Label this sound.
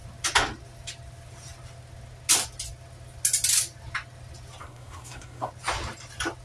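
knife chopping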